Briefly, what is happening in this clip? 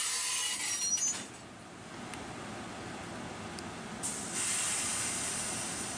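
NJ Transit Multilevel passenger coaches rolling slowly past on a station track, wheels and brakes squealing high as the train slows.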